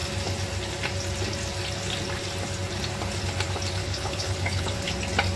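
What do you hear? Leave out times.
Sliced onions frying in hot oil with whole spices in a pot: a steady sizzle with faint scattered crackles.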